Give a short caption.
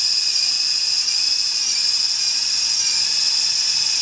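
Electric motors and twin coaxial rotors of a Volitation three-channel RC toy helicopter running with a steady high-pitched whine. The pitch dips briefly a few times.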